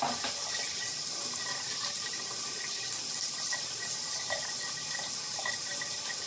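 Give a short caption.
Bathroom sink tap running steadily into the basin.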